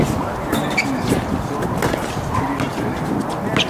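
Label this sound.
basketball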